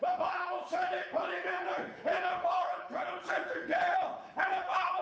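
A man's voice preaching in a loud, chanted shout, in short held phrases about once a second with breaks between them, too sung-out for the words to come through.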